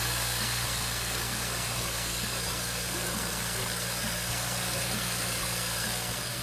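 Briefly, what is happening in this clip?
BMW N54 twin-turbo 3.0-litre straight-six idling steadily.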